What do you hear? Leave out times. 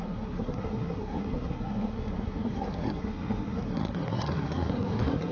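On-board sound of a 2007 MCI D4500CL coach's Caterpillar C13 ACERT diesel engine running steadily.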